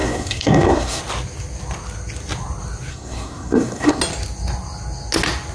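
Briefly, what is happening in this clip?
Scattered clicks and knocks of tools and engine parts being handled.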